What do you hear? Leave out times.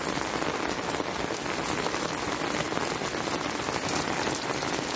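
Heavy rain falling steadily, a dense even hiss with the taps of individual drops landing close by.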